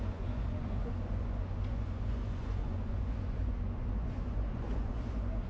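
Steady low mechanical rumble with a constant hum, like an engine or machinery running without pause.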